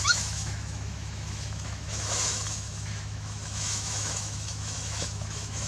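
A puppy gives one short, rising whimper just after the start. Later come two soft rustles of dry leaves underfoot, over a steady low hum.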